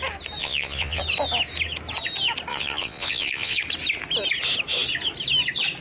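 A flock of free-range village chickens: young chicks peeping without pause in quick, falling chirps, several a second, mixed with lower clucking calls.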